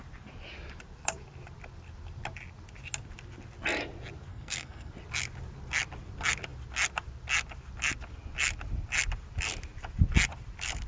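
Ratchet wrench clicking in a steady rhythm, about two to three clicks a second, starting about three and a half seconds in, as bolts holding the fuel rail are loosened.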